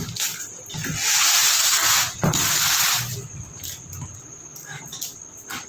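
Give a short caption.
Scissors cutting through the tape and cardboard of a shipping box.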